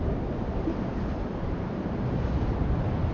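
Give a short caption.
Steady surf noise of waves washing against the rocks, with wind buffeting the microphone.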